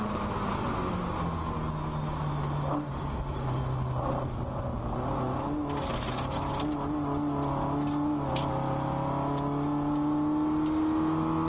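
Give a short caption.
Car engine accelerating hard from a standing start, recorded on board.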